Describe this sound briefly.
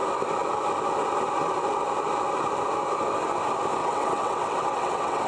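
Propane burner heating the hot tube of a 1905 Reid hot-tube two-cycle oilfield engine, running with a steady roar, before the engine is started.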